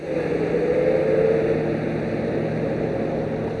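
A car driving along a street: engine and tyre noise that swells in over the first second and then holds steady.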